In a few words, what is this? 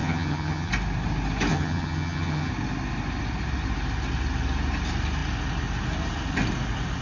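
combine harvester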